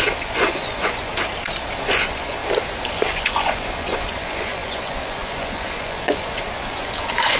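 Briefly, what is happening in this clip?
Close-up eating sounds.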